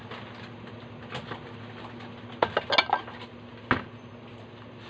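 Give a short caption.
Kitchen knife cutting pechay (bok choy) stalks on a cutting board: scattered taps and knocks.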